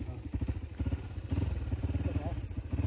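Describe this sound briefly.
Dirt bike engine running under way.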